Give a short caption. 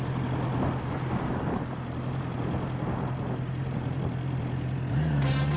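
Motorcycle engine idling with a steady low hum.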